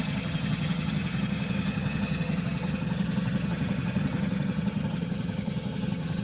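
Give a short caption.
1978 Honda Hawk II CB400T's air-cooled parallel-twin engine idling steadily through an aftermarket muffler.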